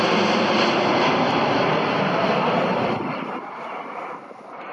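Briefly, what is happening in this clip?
Boeing 767-300ER freighter's two GE CF6-80C2B6 turbofan engines at approach power, passing low overhead with gear down.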